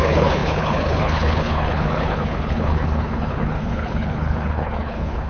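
Steady low hum with an even background hiss that cuts off abruptly near the end.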